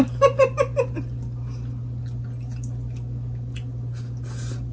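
Mouth noises of people eating with their fingers: scattered soft clicks of chewing and lip-smacking, with a quick run of four or five short hummed vocal pulses near the start and a short wet smack about four and a half seconds in. A steady low hum runs underneath.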